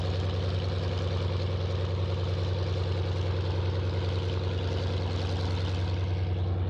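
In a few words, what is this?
radial aircraft engine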